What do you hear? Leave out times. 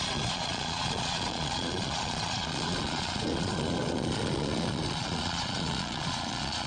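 Small gasoline engine of a Choremaster walk-behind tiller running steadily as its tines churn the soil, growing gradually fainter as it moves away.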